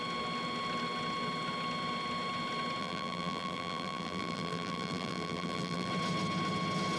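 Metal lathe running with a steady mechanical whir. About four seconds in it grows a little louder, with a rapid pulsing.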